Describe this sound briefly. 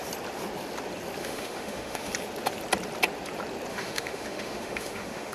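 Puppies eating from a bamboo trough.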